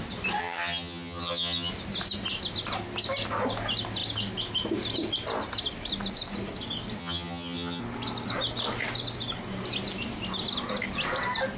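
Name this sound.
chicken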